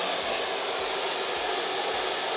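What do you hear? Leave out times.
BaBylissPRO Nano Titanium Portofino hair dryer running steadily.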